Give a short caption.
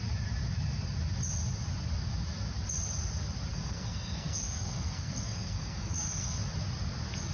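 Outdoor ambience: a steady low rumble.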